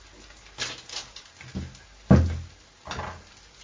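Kimchi pancakes frying faintly in a pan on a portable gas burner, with a handful of sharp knocks and clatters from utensils and the frying pan being handled; the loudest, a heavy clunk, comes a little past halfway.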